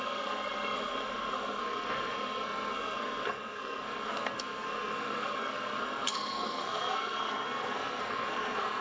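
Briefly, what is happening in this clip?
Lodge & Shipley metal lathe switched on.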